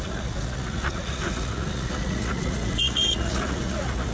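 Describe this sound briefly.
Busy city street traffic with a heavy low rumble of wind and handling on a body-worn microphone, and scattered voices.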